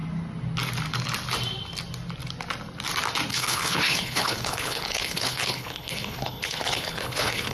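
Thin plastic packaging pouch crinkling and rustling in irregular bursts as hands work it open, busiest in the second half.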